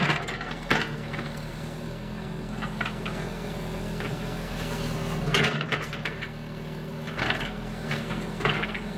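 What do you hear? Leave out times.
Excavator's diesel engine running steadily as the boom and bucket work, with frequent irregular knocks and clanks from the digging arm and bucket as it scoops mud and water.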